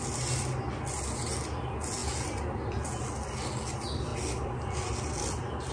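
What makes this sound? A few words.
straight razor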